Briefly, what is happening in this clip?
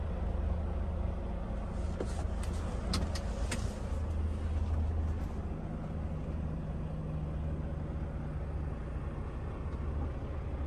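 Volvo D13 inline-six diesel of a semi truck idling steadily, its note shifting slightly a couple of times.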